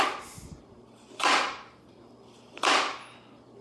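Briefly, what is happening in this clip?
Chef's knife slicing through Granny Smith apple quarters and knocking down onto a plastic cutting board.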